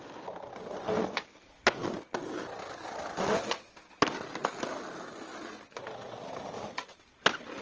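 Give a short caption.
Skateboard wheels rolling over rough block paving in several runs, broken by sharp clacks of the board being popped and landing, with quieter gaps between runs.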